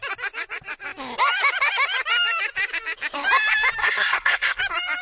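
High-pitched giggling laughter in rapid pulses, cutting off suddenly near the end.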